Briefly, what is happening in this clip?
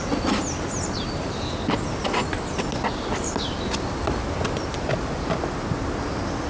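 Scattered sharp taps and scrapes of climbing shoes and hands on sandstone as a climber tops out on a boulder.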